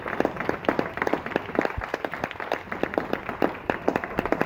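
Audience applauding, a dense, irregular patter of hand claps in which single claps stand out.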